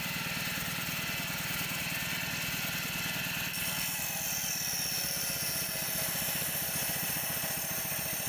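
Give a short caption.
A 3-inch scale (quarter-size) Burrell steam traction engine running steadily under steam, driving a circular saw bench by a flat belt, with a fast, even beat.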